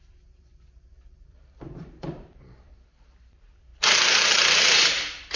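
A couple of light knocks, then a cordless impact wrench hammers in a loud burst of about a second, followed by a second, shorter burst near the end, as the bolts on the exhaust pipe joint under the car are run up tight.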